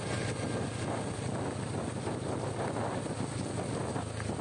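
Motorcycle engine running steadily while riding at constant speed, with wind rushing over the microphone.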